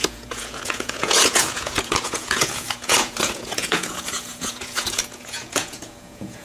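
Clothing packaging being torn open and crinkled, a run of sharp rips and rustles. The loudest rips come about a second and a half and two and a half seconds in, and it dies down near the end.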